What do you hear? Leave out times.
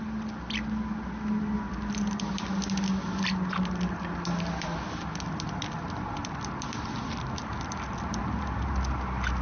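A parrot nibbling a water-softened spicy shrimp cracker held in its foot.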